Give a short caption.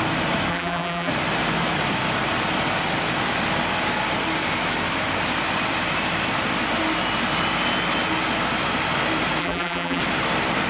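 Pratt & Whitney PT6 turboprop engine running on the ground, a steady turbine whine of several high tones over a broad rush of propeller and exhaust noise.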